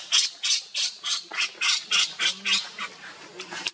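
Baby macaque screaming in a rapid run of short, shrill cries, about three or four a second, that stops abruptly near the end.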